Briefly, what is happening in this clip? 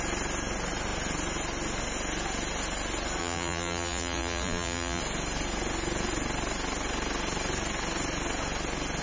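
Helicopter idling on the ground with its main rotor turning: a steady, loud high-pitched turbine whine over a dense, pulsing rotor rumble.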